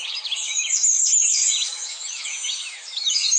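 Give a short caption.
A dense chorus of many small birds chirping and twittering at once, with quick high chirps overlapping one another.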